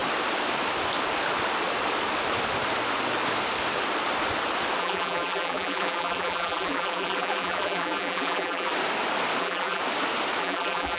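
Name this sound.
river rapids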